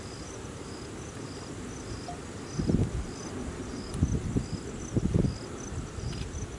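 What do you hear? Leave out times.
Crickets chirping in a steady, regular pulsing rhythm with a thin high continuous trill above it. Low rumbles of wind on the microphone swell up several times.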